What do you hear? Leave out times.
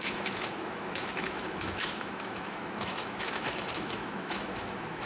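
A spatula pressing and spreading a sticky boondi-and-ghee sweet mixture into a parchment-lined metal tray: irregular soft clicks and scrapes.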